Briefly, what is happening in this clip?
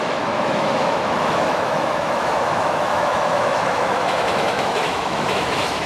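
Freight trains rolling past on elevated slab track, with a steady rumble of wheels on rail.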